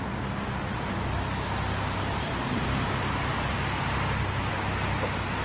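Tour boat's engine running steadily, a low hum under an even hiss of wind and water, with one sharp click near the end.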